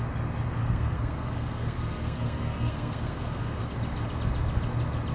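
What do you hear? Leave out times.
Steady low outdoor rumble.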